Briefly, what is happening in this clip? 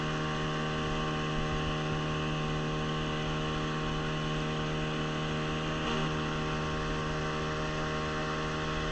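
Outboard motor of an inflatable boat running at a steady cruising speed, an even drone with a low hum, over the rush of water from the wake.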